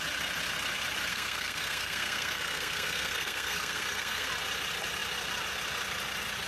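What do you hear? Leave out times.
Land Rover Defender 90's engine running steadily at low revs while the off-roader creeps over the muddy course.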